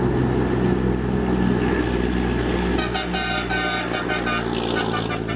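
Heavy truck traffic running on a wet road with a steady engine drone. About halfway through, a vehicle horn sounds in a rapid series of short blasts for a few seconds.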